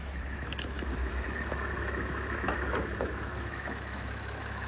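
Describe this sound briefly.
The 3.0 L V6 turbo diesel of a Mercedes-Benz Sprinter idling steadily.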